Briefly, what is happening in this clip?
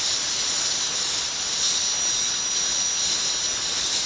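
Vacuum cleaner running steadily through a hose fitted to electric hair clippers, a rush of air with a thin high whistle as it sucks the hair up to be cut.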